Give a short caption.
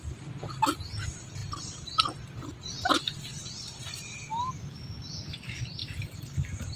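Scattered short, high animal squeaks and chirps over a low steady hum.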